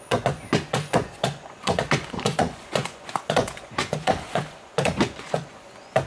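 Hand tools chipping at the wooden hull of a dugout canoe: rapid, irregular wooden knocks, several a second, from more than one worker.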